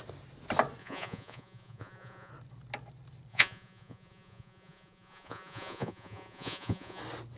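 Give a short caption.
Scattered clicks, clinks and knocks of a wrench working loose the side drain plug on an LS MT342 tractor's engine oil pan.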